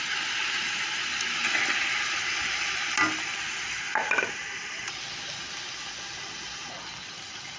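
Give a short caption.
Food frying in oil in an aluminium pot, sizzling steadily.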